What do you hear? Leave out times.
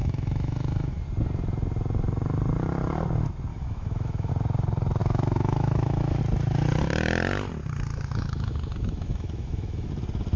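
Dirt bike engine revving and accelerating.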